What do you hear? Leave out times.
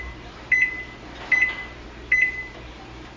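Microwave oven running with a steady hum.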